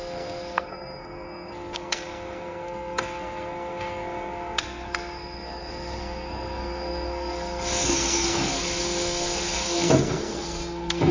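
Automatic rotor aluminium die casting machine running: a steady motor hum with a few sharp clicks, then a loud hiss starting about seven and a half seconds in and lasting about two seconds, followed by a couple of heavy knocks near the end as the rotary mould table moves.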